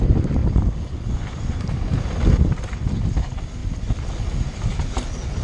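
Wind buffeting a helmet camera's microphone on a mountain bike descending a dirt trail at speed, a steady low rush with a few light clicks and rattles mixed in.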